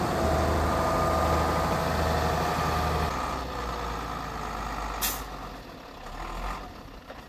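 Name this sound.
truck engine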